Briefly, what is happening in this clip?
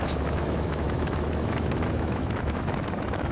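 Lifted VW Baja Bug driven off-road over a rocky gravel trail: the engine is running under way.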